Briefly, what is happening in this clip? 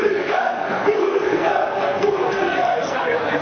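Large crowd of male football supporters chanting together, loud, drawn-out syllables repeated over and over with short breaks between them.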